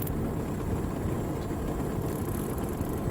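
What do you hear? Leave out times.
Fishing reel being cranked, faintly, as a hooked flounder is reeled in, with a few short hissy bursts.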